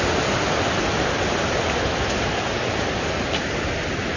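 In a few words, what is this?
stream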